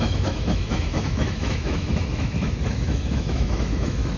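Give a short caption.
Freight train of steel coal hopper cars rolling past close by: a steady rumble of wheels on rail with repeated clicks from the wheels.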